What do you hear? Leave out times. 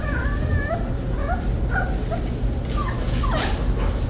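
Eight-week-old Rottweiler puppies whining and yipping.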